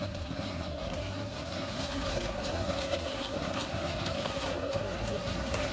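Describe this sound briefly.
Articulated electric tram passing close by on street track, rumbling.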